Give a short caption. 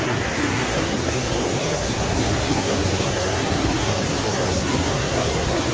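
Loud, steady rush of a powerful waterfall, the water coming down with great force.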